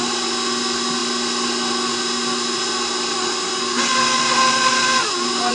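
KitchenAid stand mixer motor switching on and running steadily, its flat beater working flour into cookie dough in a steel bowl. The hum gets a little louder about four seconds in, and its whine dips slightly in pitch near the end.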